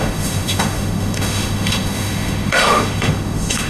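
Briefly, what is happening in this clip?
Serving spoon scooping thick beef stew out of a black roasting pan into a white enamel pie dish, with a few scattered scrapes and knocks of the spoon against the pans.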